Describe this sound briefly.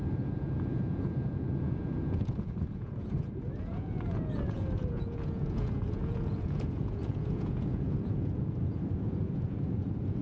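Boeing 767-300 jet during its landing rollout, heard from a cabin window seat: a loud steady roar of engines and rushing air.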